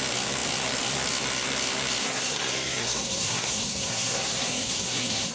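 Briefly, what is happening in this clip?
Hand-held power chisel hammering out the old, melted-down refractory lining of a small foundry furnace: a steady, rapid mechanical rattle.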